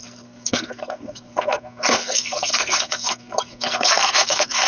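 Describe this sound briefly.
A cardboard trading-card hobby box being opened by hand: a run of scraping, rustling and tearing of cardboard and packaging.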